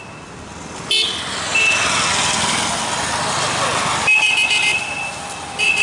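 Road traffic running steadily, with a vehicle horn sounding briefly about one and a half seconds in and again in one long, high, steady blast from about three and a half seconds in.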